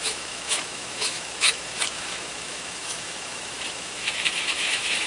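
Flat paintbrush dabbing acrylic paint onto a painted board: a string of short bristle strokes about every half second, then a quicker run of scratchy scrubbing strokes near the end.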